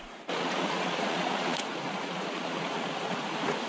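Clear, rocky stream running over stones: a steady rush of water that starts suddenly about half a second in.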